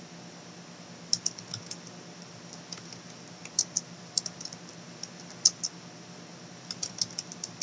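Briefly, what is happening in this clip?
Computer keyboard being typed on: quick runs of key clicks in irregular bursts with short pauses between them, over a faint steady low hum.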